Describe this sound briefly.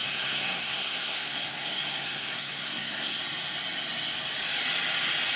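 Ridgid 16-gallon wet/dry shop vac running, a loud steady rush of air through its hose as the nozzle works over carpet.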